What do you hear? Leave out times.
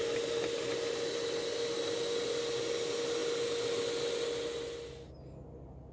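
Electric hand mixer running at one steady speed, its beaters whisking thin cake batter in a stainless steel bowl.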